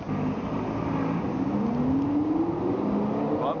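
A car engine accelerating along the street, its pitch rising steadily over about two and a half seconds, over a background of traffic noise.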